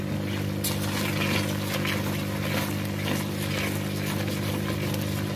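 Thick raw-mango chutney being stirred with a spatula in a metal pan, with faint bubbling and scraping as it cooks down near readiness. A steady low hum runs underneath.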